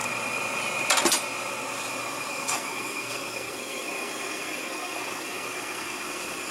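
Incinolet Carefree Deluxe electric incinerating toilet's blower motor running steadily, with a steady high whine. A brief cluster of knocks sounds about half a second in.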